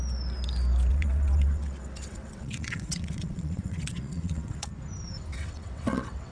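Eggs being tapped and cracked on the edge of a black bowl and dropped in one after another: a series of sharp clicks and knocks. A low rumble comes from the microphone in the first two seconds.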